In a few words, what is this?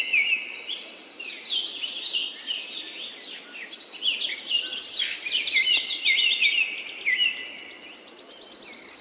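birds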